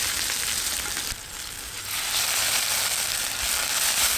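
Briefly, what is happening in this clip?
Vegetables frying in oil in a pan over a campfire.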